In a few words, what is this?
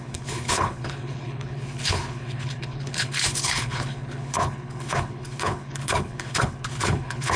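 knife chopping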